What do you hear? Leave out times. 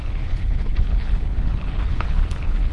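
Steady low rumble of wind on the microphone mixed with mountain bike tyres rolling over a dirt trail. There are a few light clicks and rattles from the bike.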